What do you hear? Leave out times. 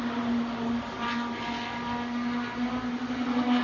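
A single IndyCar's 2.2-litre twin-turbo V6 passing at full qualifying speed.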